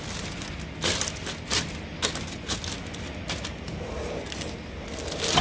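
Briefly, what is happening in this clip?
Plastic poly film crinkling as it is handled on a hot-knife L-bar sealer, with scattered sharp knocks and clunks from the seal bar and frame being brought down and lifted, several of them loud.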